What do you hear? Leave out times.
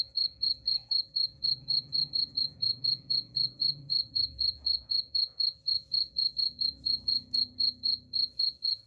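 Cricket chirping.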